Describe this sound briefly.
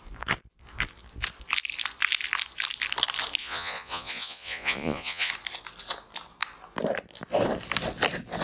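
Hands rubbing and squishing foaming cleanser lather, a dense, continuous scrubbing noise.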